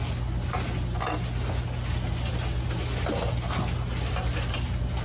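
Light clinks and clatters of plastic toy kitchen pieces being handled and set down, a few separate knocks over a steady low hum.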